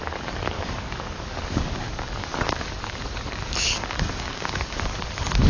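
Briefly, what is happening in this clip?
Steady rain falling, with many close raindrop ticks.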